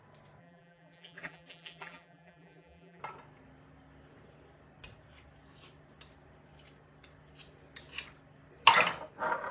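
Metal spoon clicking and scraping against a dish while butter is scooped out and measured, in scattered small clicks, with a louder clattering scrape near the end.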